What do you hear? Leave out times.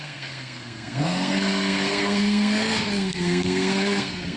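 Rally car engine revving hard, its note rising and dropping repeatedly with gear changes and lifts off the throttle.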